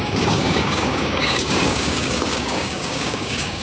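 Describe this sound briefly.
Loaded cattle truck with its livestock trailer rolling slowly past on a dirt track.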